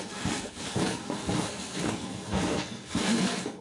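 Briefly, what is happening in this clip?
Paper cups being tapped and slid around on the top of a cardboard box: first a run of quick separate taps.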